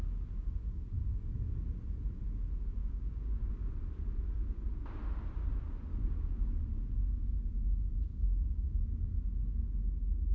Im Kirchenraum der St. Andreas Kirche. Die Stille des Ortes im Hintergrund der Stadtambience.
Inside the St. Andreas Church. The silence of the space.
Projekt - Stadtklang//: Hörorte - topographic field recordings and social ambiences